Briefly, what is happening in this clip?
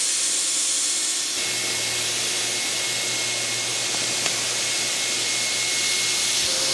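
Small shop vacuum running steadily, its exhaust air blowing into a large tarp bag to keep it inflated under the car. It makes a continuous rushing hiss with a steady whine, and the sound shifts abruptly several times.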